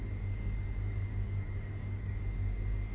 wolfsburg, willy brandt platz, tiefgarage, lüftung
aussenlüftung einer tiefgarage
soundmap:
social ambiences, topographic field recordings